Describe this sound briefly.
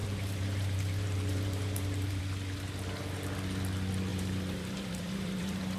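Rain falling and water running and dripping down copper cup-style rain chains from the gutters, an even hiss with scattered sharp drips. A steady low hum runs underneath.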